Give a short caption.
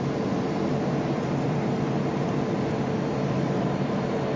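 Steady jet engine and airflow noise inside the cabin of a Boeing 767 airliner on approach, an even roar with a constant hum of a few steady tones.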